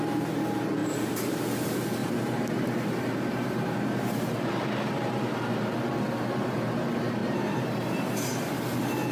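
Hydraulic elevator car travelling upward, heard from inside the car: a steady low hum and rumble with a few faint clicks.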